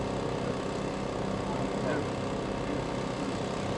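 An engine idling steadily, its pitch holding even.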